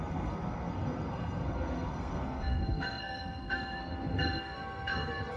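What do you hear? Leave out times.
River Line Stadler GTW diesel light-rail car running on street track, its wheels squealing as it rounds a tight curve.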